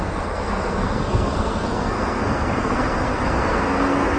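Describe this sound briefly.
Intercity coach pulling away at low speed, its engine running steadily over the general rumble of bus-station traffic.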